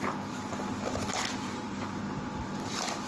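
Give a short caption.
Glossy pages of a children's encyclopedia being turned by hand.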